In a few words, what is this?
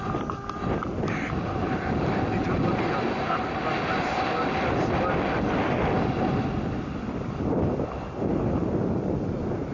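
wind noise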